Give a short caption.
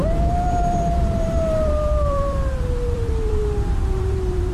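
A single long wolf howl that rises quickly.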